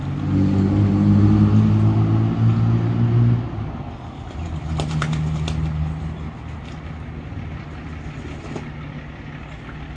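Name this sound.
duck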